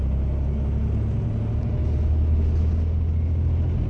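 Scania OmniCity single-deck bus's diesel engine running under way, heard from inside the passenger cabin as a steady low drone, easing slightly near the end.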